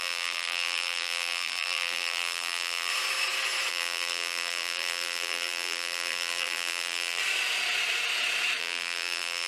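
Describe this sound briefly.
Festool Domino joiner running steadily as it cuts mortises for domino tenons in a pine board. Its motor whine dips briefly in pitch and level a few times.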